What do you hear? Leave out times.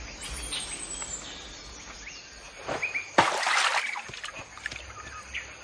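Birds chirping and calling, scattered short whistles with two quick runs of repeated notes, over a steady high-pitched drone.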